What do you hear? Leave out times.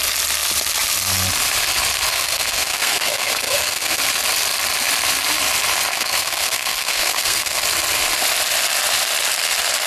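Food sizzling in a pot on a portable gas cassette stove as vegetables are added.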